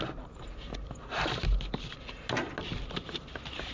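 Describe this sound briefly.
Hands working cables and plastic corrugated wire loom at a plastic junction box: scraping and rustling with irregular sharp clicks and knocks.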